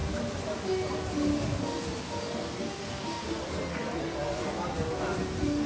Lisbon, Travessa do Funil - tapping a fado performance
around this area restaurants and bars are known for fado performances. a lady and the owner of the place sing for the customers. recording from the street across the restaurant.
Lisbon, Portugal, 26 September